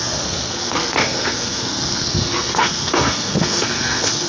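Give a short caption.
Boxing gloves slapping as punches land in sparring: a dozen or so short sharp hits at irregular intervals, some in quick pairs. Underneath, a steady chorus of crickets.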